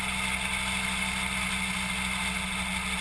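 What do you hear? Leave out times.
A BMW F800GS's parallel-twin engine running at a steady highway cruise, its note holding nearly constant, under heavy wind and road rush.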